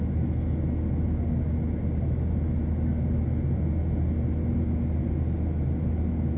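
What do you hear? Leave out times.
Steady cabin drone of a Boeing 737 in flight, heard inside the cabin from a window seat over the wing: turbofan engine and airflow noise with a deep low hum and a few faint steady tones.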